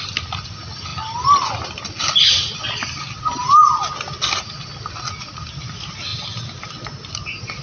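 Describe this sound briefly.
Baby macaques sucking and smacking at a plastic juice bottle, with a few sharp clicks and three short squeaky calls that rise and fall in pitch.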